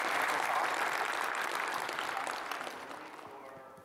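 Audience applauding, the clapping dying away over the last second or so.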